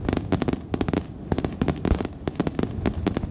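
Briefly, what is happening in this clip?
Aerial fireworks display in a dense, unbroken barrage of shell bursts.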